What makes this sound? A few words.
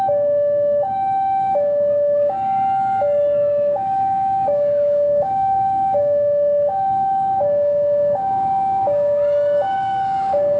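level crossing alarm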